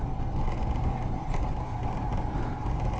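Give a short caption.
Royal Enfield Himalayan 411 motorcycle riding up a steep, rough, sandy track, its single-cylinder engine running steadily under load with continuous road noise.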